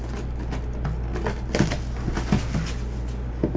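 Plastic shrink-wrap on a trading card box crinkling as the box is handled and picked at: scattered light rustles and clicks.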